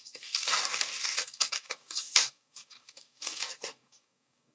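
Foil wrapper of an Upper Deck hockey card pack being torn open and crinkled: a run of crackling rustles for about three seconds, then two short bursts around three and a half seconds in.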